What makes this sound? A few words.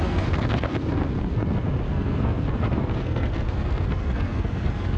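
go-kart engine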